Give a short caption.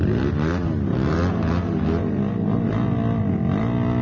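Small single-cylinder underbone motorcycle with an aftermarket exhaust being revved hard over and over.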